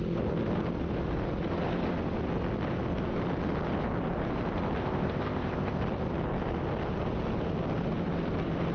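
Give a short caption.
Motorbike engine running steadily while riding, a constant low drone under rushing wind on the microphone and road noise.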